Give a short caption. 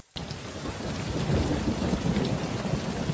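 Rain-and-thunderstorm ambience.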